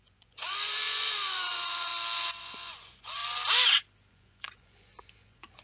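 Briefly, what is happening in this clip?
Small screws rattling in a box as one is picked out.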